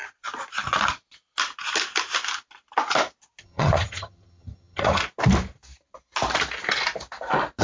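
Irregular rustling and scraping from things being handled close to the microphone, in short bursts with pauses between them. There is a dull thump about five and a half seconds in.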